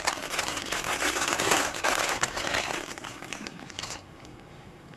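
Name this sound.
plastic bag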